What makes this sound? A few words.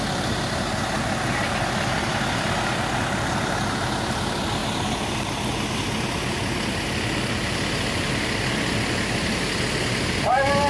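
fire engine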